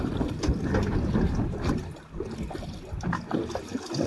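Water sloshing and slapping against a boat's hull, with irregular sharp clicks and ticks from a rod and reel as a fish is fought on the line.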